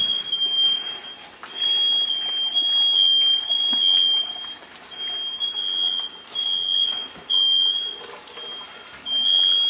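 Smoke alarm sounding: a single high-pitched beep that comes in runs with short breaks.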